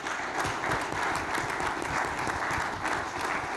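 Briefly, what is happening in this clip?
Audience applauding.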